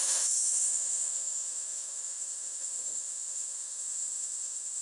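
Onion and spice masala sizzling in hot oil in a steel pan: loud at first, settling within about a second to a steady, softer sizzle.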